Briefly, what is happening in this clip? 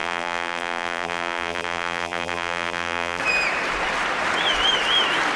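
A concert-hall audience applauding steadily.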